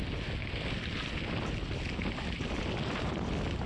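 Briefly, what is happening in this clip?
Steady wind buffeting a bicycle-mounted action camera's microphone while riding, mixed with mountain-bike tyres rolling over gravel.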